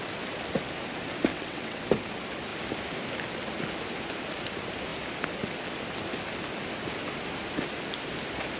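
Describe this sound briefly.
Rain and rushing river water: a steady even hiss with scattered sharp taps of drops.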